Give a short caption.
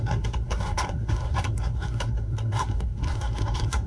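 Quick irregular clicking and tapping of small hard model parts as fingers press and work pieces into a model airplane's cockpit section.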